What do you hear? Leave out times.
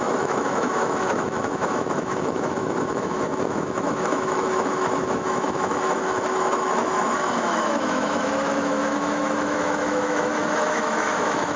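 Tracked dozer's engine running steadily while the machine tracks and turns in place.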